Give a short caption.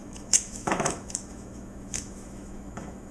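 Blue painter's tape being pulled off its roll, torn and pressed down onto a plastic sheet by hand: scattered short rips and rustles.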